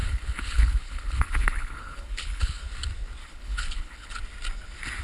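Handling noise on an action camera: low rumbling with scattered clicks, knocks and rustles as the camera is moved about.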